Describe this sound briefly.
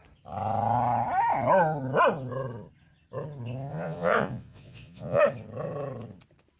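Mother dog barking repeatedly at a person near her puppies, defensive barking.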